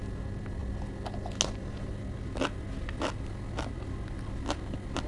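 Close-up chewing of a crisp lettuce leaf wrapped around spicy Wai Wai instant noodles: irregular crunches and mouth clicks, about one a second.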